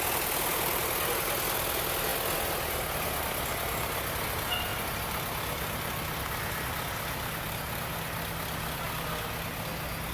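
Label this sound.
vehicle engine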